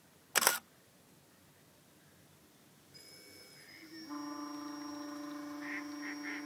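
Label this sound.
camera shutter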